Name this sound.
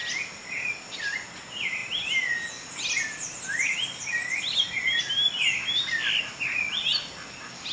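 birds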